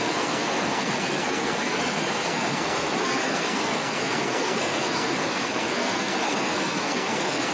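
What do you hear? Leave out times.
Shallow stream flowing over rocks: a steady, even rush of water.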